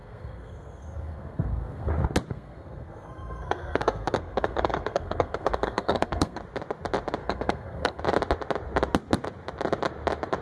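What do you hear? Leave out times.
Fireworks display.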